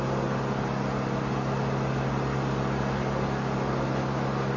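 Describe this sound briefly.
Steady engine drone on an airfield flight line.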